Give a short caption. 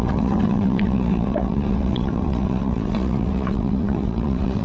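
A boat's motor hums steadily at one pitch over a low rumble, with a few faint ticks.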